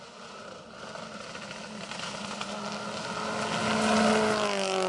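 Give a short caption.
Subaru Impreza rally car's flat-four engine running hard as it approaches.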